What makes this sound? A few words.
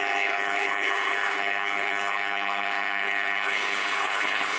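TIG welder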